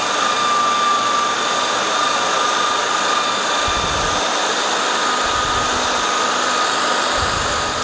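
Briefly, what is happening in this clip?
Electric drill running steadily with a buffing wheel in its chuck, buffing a steel knife blade with green polishing compound, a thin steady whine over the running.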